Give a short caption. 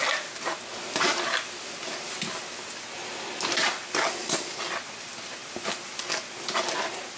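A spoon scraping and knocking against a stainless-steel mesh strainer as thick chile sauce is pressed through it, in irregular clicks and scrapes with a few sharper knocks.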